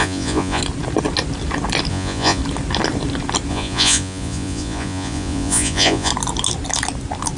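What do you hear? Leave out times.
A person chewing a soft persimmon rice cake.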